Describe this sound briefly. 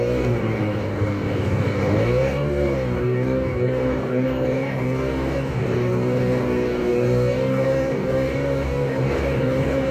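Snowmobile engine running under way, its pitch rising and falling with the throttle.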